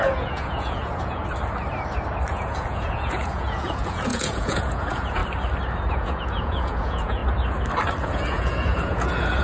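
Chickens clucking in short repeated calls over a steady low rumble, with one sharp click about four seconds in.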